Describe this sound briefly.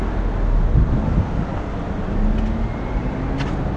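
Street traffic.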